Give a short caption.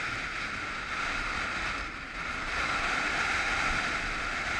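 Skis hissing and scraping over hard-packed groomed snow, with wind buffeting the microphone.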